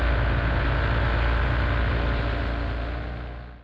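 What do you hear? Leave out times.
Paramotor engine and propeller running at steady power in flight: a low, even drone.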